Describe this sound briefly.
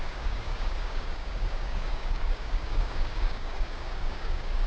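Small sea waves breaking and washing up a sandy beach, a steady hiss of surf that swells and eases gently, with a low rumble underneath.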